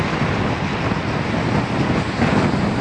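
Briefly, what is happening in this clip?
Steady road noise of a moving car: a low, even rumble of tyres on the road with wind noise on the microphone.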